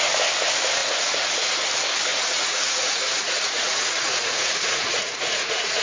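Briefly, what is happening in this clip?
Lionel O-gauge Hudson model steam locomotive and its passenger cars running on FasTrack: a steady whirring rush of the electric motor and metal wheels rolling on the track.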